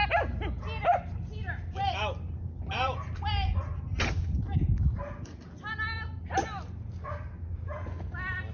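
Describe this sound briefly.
A dog barking and yipping over and over in short, high calls.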